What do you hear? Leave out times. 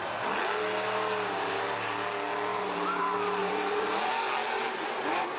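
Monster truck's supercharged V8 revving hard.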